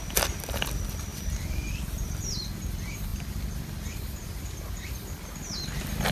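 A few footsteps on a dirt path near the start and again near the end. In between, a bird gives short, high whistled calls that fall in pitch, a few seconds apart.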